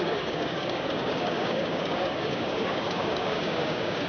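An H0 model train running on the layout's track, heard over the steady babble of a crowded exhibition hall.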